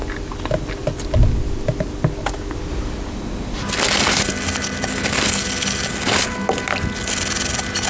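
Kapton tape being peeled and handled, a faint crinkly tearing rustle that starts about three and a half seconds in, with a few light clicks before it.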